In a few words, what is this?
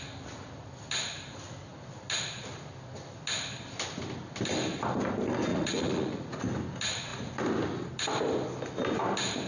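electric fence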